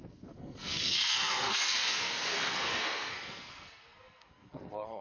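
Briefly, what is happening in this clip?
Homemade rocket launched from an improvised tube launcher.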